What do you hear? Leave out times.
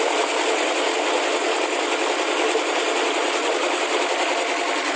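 Industrial cake-batter mixer's motor running steadily as it churns batter in a metal drum.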